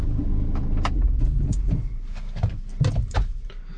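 Ford EcoSport's engine idling, heard from inside the cabin as a steady low hum that slowly fades. Several sharp clicks and knocks from the car's controls sound over it, two of them close together about three seconds in.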